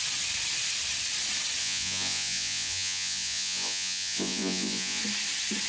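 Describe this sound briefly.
Frozen mixed vegetables sizzling in hot oil in a steel frying pan, a steady hiss.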